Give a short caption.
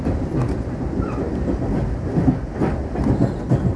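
Amtrak passenger train running, heard from inside the coach: a steady low rumble.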